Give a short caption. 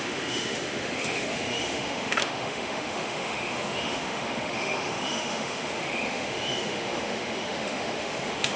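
Steady rushing of a river.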